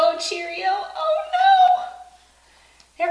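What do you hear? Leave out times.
Wordless vocal play between a toddler and a woman copying his sounds: three drawn-out sung tones, the last sliding down in pitch.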